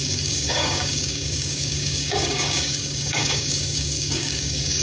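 Gram-flour-coated brinjal slices sizzling steadily as they shallow-fry in oil over a raised flame, with a metal turner clicking against the pan twice, about two and three seconds in.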